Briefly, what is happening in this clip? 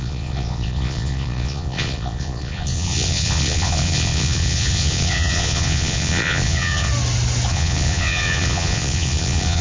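Cats meowing repeatedly, a string of short calls that bend in pitch.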